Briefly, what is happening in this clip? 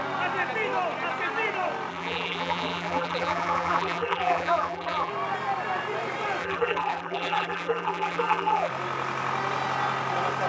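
Many overlapping voices shouting and talking throughout, over the steady low hum of a large vehicle's engine idling.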